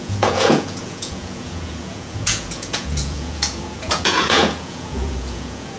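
Scissors snipping a tag off a wig: a few short, sharp metallic clicks of the blades, with brief rustles of handling around them.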